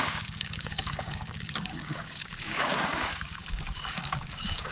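Water trickling and pouring, with two brief louder surges, about half a second and two and a half seconds in, over a low steady rumble.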